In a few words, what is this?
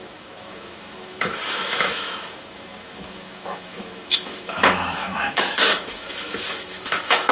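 object handling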